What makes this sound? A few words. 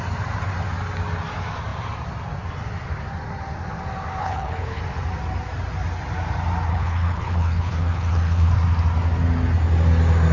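diesel engine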